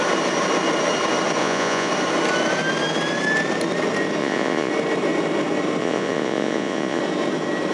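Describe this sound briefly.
Boeing 767-300 jet engines heard from inside the cabin.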